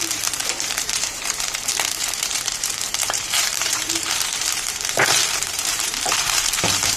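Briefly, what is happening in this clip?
Fried rice with egg and bak kwa sizzling steadily in a hot non-stick frying pan.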